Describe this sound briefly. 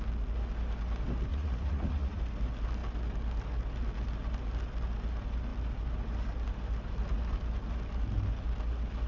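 Heavy rain beating on a moving car over a steady low road-and-engine rumble.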